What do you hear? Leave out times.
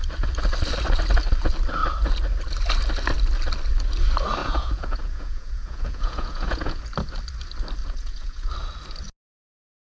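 Water splashing and sloshing as a hooked redfish thrashes at the surface beside a kayak, with a steady low wind rumble on the microphone.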